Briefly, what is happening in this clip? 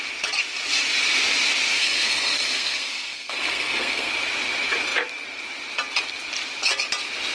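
Shrimp and noodles sizzling in a metal pan while a metal spatula stirs and scrapes them, with frequent sharp clicks of the spatula on the pan.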